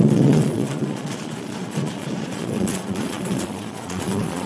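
Thunder rumbling over steady rain: a loud rumble breaks in suddenly at the start and dies away over a couple of seconds, with a smaller swell about two seconds in.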